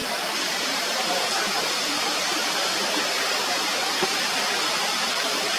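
Steady, even hiss of forest ambience with a faint high steady tone above it, and a single soft tap about three and a half seconds in.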